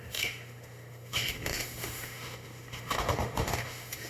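Pages of a picture book being turned and handled: a light click, then soft rustles of paper.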